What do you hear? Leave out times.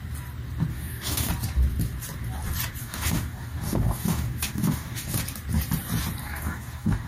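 Small dogs' claws and paws clicking and scrabbling on a hardwood floor as they wrestle, in quiet, scattered ticks at irregular times over a faint low room hum.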